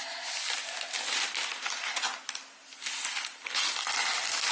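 Rustling and scraping of hands and dough on floured baking paper, with many small clicks, as cookie dough is pressed out and cut by hand. It drops out briefly about three seconds in.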